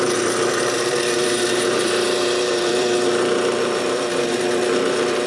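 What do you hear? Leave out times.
Drill press running with a 1 5/8-inch hole saw.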